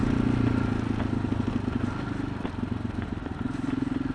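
Motorcycle engine running at low, steady speed on a dirt track, with a few faint knocks; the engine note eases off a little in the middle and picks up again near the end as the throttle opens.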